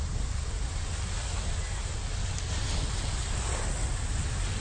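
Wind buffeting the microphone in a steady low rumble, over small waves washing against shore rocks.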